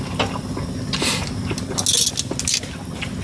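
Metal tongs clicking and scraping against a skillet and a metal plate as food is served: scattered light clicks with a few short scrapes in the middle, over a steady low hum.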